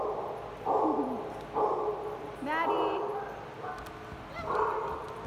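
A dog barking repeatedly, about once a second, with a higher rising yelp about two and a half seconds in. Each bark trails off in echo.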